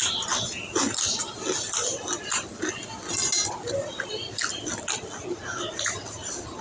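A person chewing a mouthful of rice and fish curry eaten by hand, with sharp wet mouth clicks and smacks about once a second.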